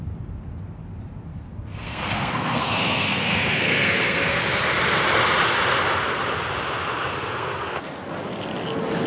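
Low, steady car-cabin rumble, then the engine noise of a jet airliner on landing approach coming in suddenly about one and a half seconds in, swelling to its loudest in the middle and fading away near the end.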